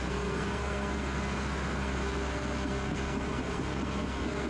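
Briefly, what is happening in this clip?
Cat D3 bulldozer's diesel engine running under load, heard from the operator's seat as the blade pushes downed pine logs and brush.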